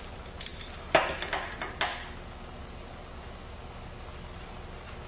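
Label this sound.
socket wrench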